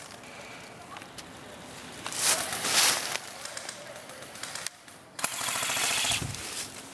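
Airsoft guns firing: sharp single pops scattered throughout, and a longer rapid full-auto burst about five and a half seconds in.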